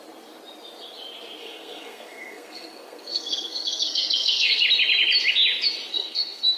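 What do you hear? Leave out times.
A bird singing.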